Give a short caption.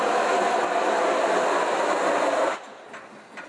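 Steam locomotive 464, a narrow-gauge 2-8-2, working onto a wooden trestle, its rhythmic exhaust beats growing steadily louder.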